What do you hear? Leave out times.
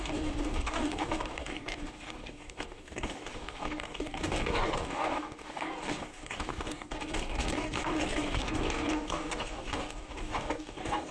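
Mountain bike coasting down a rocky dirt trail: the rear freehub buzzes steadily under the crunch of tyres on gravel.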